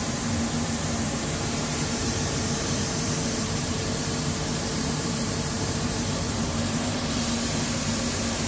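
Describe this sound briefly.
HüllerHille NBH 170 machining center running a rough boring cut with a roughing head and carbide insert, about 3 mm per side at 200 rpm. A steady machine hum runs under the hiss of flood coolant spraying onto the bore.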